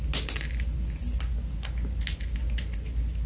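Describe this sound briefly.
A cat crunching dry kibble, with irregular crisp crunches and clicks as it chews.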